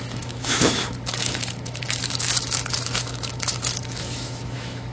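Plastic fortune-cookie wrapper crinkling as it is torn open, with one loud rip about a second in, then crackling handling that dies down after about four seconds.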